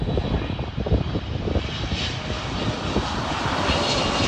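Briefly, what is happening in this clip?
Korean Air Boeing 777-300ER's two GE90 turbofan engines on final approach, a steady jet noise with a faint high whine.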